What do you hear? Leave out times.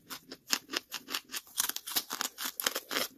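Close-miked chewing of lumps of charcoal.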